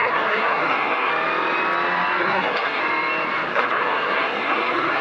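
Race car engine heard from inside the cockpit, accelerating with its pitch climbing, then dropping once at a gear change a little past halfway before climbing again.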